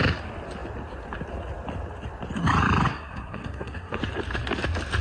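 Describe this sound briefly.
Horse loping on soft dirt.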